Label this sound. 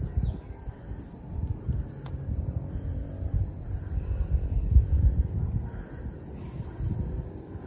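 insects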